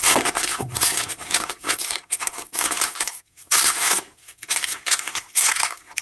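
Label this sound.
paper rustling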